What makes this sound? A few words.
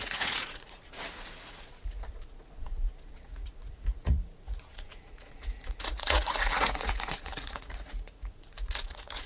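foil wrapper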